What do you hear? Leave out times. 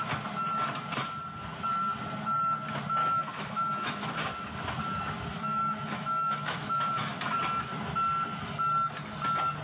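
Volvo wheeled excavator at work: a high warning-alarm beep repeating steadily and quickly over the steady running of its diesel engine, with occasional knocks.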